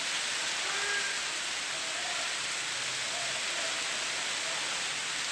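Heavy rain falling steadily on a steel roof, a dense, even hiss of water.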